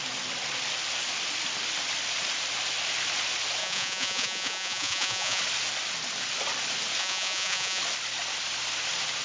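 Small waterfall splashing steadily down rocks.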